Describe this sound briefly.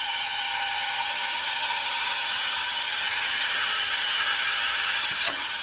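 Multi-spindle drilling head of an Elumatec RMZ 4000 sash assembly centre running, its bits boring a set of holes for hardware fittings through a white PVC window sash profile. It is a steady high whine that starts suddenly.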